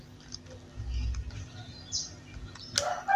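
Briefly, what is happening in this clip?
A rooster crowing.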